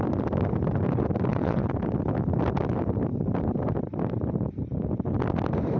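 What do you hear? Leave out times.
Wind buffeting the microphone.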